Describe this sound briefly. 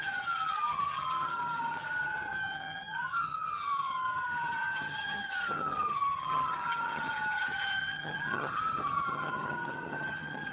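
Police car sirens wailing.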